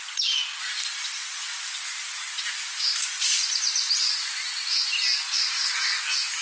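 Wild birds calling: one sharp, loud call sweeping downward in pitch about half a second in, then from about three seconds a run of short high notes repeated a few times a second.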